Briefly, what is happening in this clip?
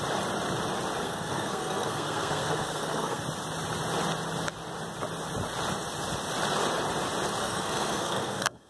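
Heavy rain pouring down in a storm, a steady dense hiss of water.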